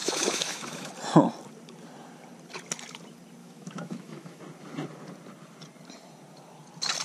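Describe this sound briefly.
A small hooked bass splashing at the water's surface as it is reeled in beside the boat. The splashing comes in bursts.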